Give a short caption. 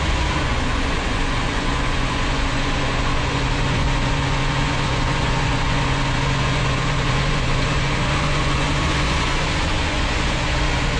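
Cummins L10 six-cylinder turbo diesel of a Leyland Tiger bus, heard from the driver's cab.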